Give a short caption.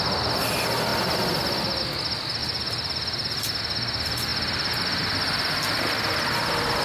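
Crickets chirring in a steady high trill.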